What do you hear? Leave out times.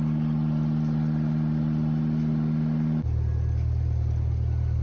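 Light aircraft's piston engine and propeller droning steadily, heard from inside the cockpit during the takeoff run.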